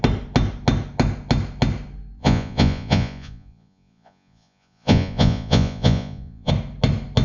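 Hammer striking a screwdriver wedged into the seam of an AMC 20 axle's differential cover: rapid sharp blows, about four to five a second, driving the blade in to break the cover's seal. The blows stop for about a second and a half near the middle, then resume.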